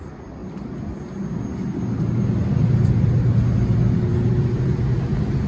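Stationary Nippon Sharyo Highliner electric multiple unit's onboard equipment humming, with a faint high whine; it grows louder over the first two or three seconds, then holds steady.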